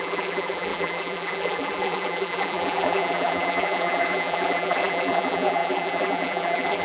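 Standing electric train, the E200-class locomotive E237 coupled to an EMU3000 set, running its equipment at rest: a steady whir of blowers with a thin high whine over it. A higher hiss joins for a couple of seconds about three seconds in.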